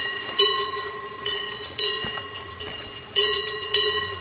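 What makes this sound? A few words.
cowbell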